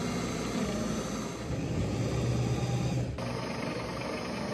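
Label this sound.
drill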